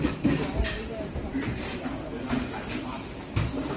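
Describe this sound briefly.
Voices talking with background chatter and a few light knocks.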